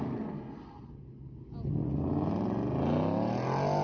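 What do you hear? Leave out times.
Sports car engine revving hard while the car spins donuts on asphalt, its pitch rising and falling.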